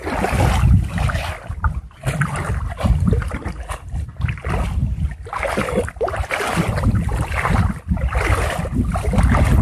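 Shallow water sloshing and splashing in irregular rushes from wading through floodwater and hands working a fishing net in the water, with wind buffeting the microphone.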